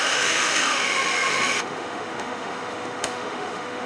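Battery-powered hands-free electric can opener running around the rim of a can, a steady motor whine that cuts off suddenly about two seconds in. After it comes a quieter steady hiss with a single click near the end.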